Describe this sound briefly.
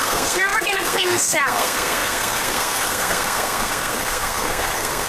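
Steady rushing water of a small rocky creek.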